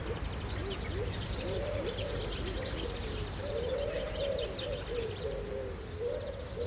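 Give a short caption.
Birds calling: a run of short, low, arching calls repeated in quick succession, with faint higher chirps above them over a steady hiss.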